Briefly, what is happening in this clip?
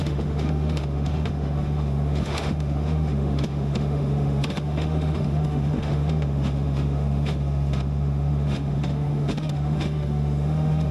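Excavator's diesel engine running steadily while it digs, with scattered clicks and scrapes throughout.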